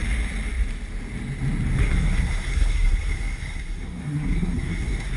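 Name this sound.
wind noise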